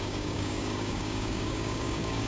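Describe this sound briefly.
Kawasaki KLX230SM's single-cylinder four-stroke engine, fitted with a Delta Barrel 4-S aftermarket exhaust, running at a steady cruise with heavy wind rush on the bike-mounted camera's mic.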